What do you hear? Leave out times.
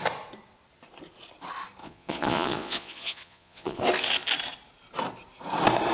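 Wood-on-wood handling noises: a plywood board rubbed and slid over a wooden workbench, and a workshop drawer pulled open on its runners.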